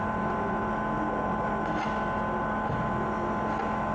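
Steady electrical mains hum, with three faint clicks: about two seconds in, about three seconds in, and near the end.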